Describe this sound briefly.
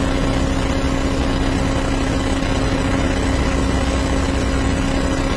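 Steady hum and hiss of the recording's background noise, with a constant low tone and fainter steady tones above it, no one speaking.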